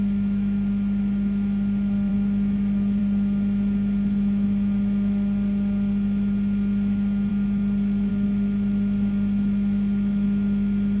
Sound effects > Objects / House appliances
Personal battery powered fan - 1
Subject : A small personal usb c battery powered fan. 4 Bladed about 5cm blade to blade. Date YMD : 2025 July 23 Early morning. Location : France indoors. Sennheiser MKE600 with stock windcover P48, no filter. Weather : Processing : Trimmed and normalised in Audacity.
4-blade, air, buzz, Fan, FR-AV2, hum, humm, Hypercardioid, MKE-600, MKE600, near, noise, Sennheiser, Shotgun-mic, Shotgun-microphone, Single-mic-mono, Tascam